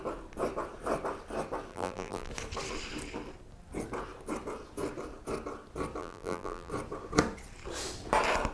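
Large fabric scissors cutting through cotton cloth on a table, in a steady series of short snips as the blades work along the cutting line.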